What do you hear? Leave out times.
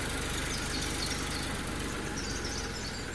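Birds chirping.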